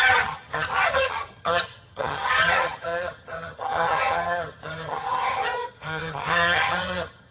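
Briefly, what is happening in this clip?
Domestic geese honking.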